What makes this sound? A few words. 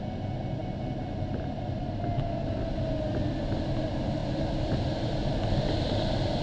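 glider cockpit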